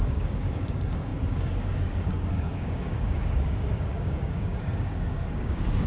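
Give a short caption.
Steady low road and engine rumble heard from inside a car's cabin as it cruises along a highway.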